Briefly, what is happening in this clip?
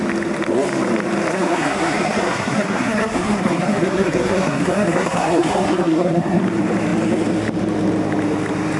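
Racing car engine revving hard.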